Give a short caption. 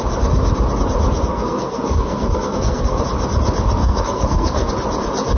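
Pink crayon colouring on notebook paper.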